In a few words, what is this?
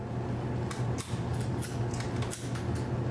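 rifle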